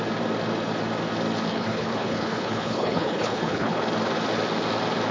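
Steady drone of a news helicopter's engine and rotor: a low hum of several steady tones under an even rushing noise.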